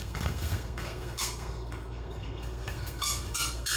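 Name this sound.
squeaky toy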